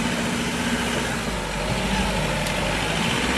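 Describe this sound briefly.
Iveco EarthCruiser 4x4 camper truck's diesel engine running at low revs as it crawls over rocks, its pitch rising and falling a little with the throttle.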